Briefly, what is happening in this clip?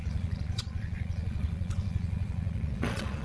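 A steady low machine-like rumble runs throughout, with scattered sharp clicks and smacks from pork bones being pulled apart and chewed.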